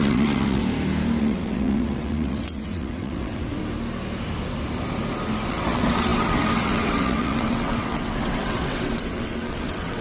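Steady city road traffic passing close by, with the hum of vehicle engines rising near the start and again around the middle.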